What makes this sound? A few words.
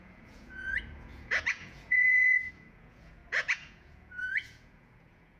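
parrot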